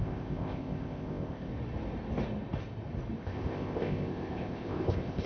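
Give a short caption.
Passenger express train running on the track, heard from an open coach door: a steady loud rumble of the wheels and coaches.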